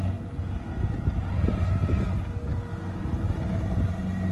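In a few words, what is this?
combine harvester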